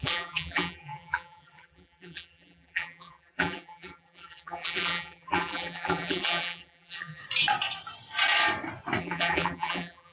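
A metal basin knocking and scraping on brick paving in irregular bursts as a toddler climbs into it, shifts about and climbs out, amid intermittent vocal sounds.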